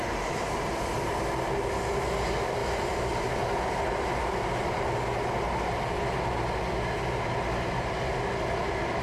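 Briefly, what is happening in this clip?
Inside a metro train car running through a tunnel: a steady rumble of wheels on rail with the whine of the electric traction motors.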